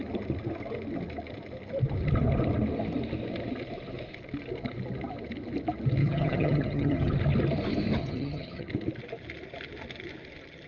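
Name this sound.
scuba bubbles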